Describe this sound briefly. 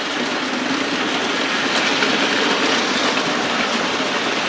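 OO gauge model trains running on the layout: a steady rumble and clatter of metal wheels on rail and motors hauling rakes of coaches.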